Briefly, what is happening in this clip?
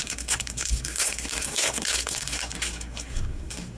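Foil booster-pack wrapper crinkling and tearing.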